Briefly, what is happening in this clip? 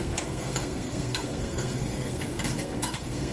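Metal spatula and fork scraping, chopping and turning fried rice on a hot steel teppanyaki griddle. The rice sizzles under frequent light clicks of metal on the steel plate, over a steady low hum.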